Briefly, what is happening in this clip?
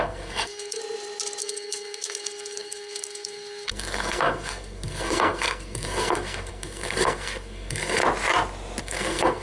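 Chef's knife chopping through frozen chicken liver onto a plastic cutting board.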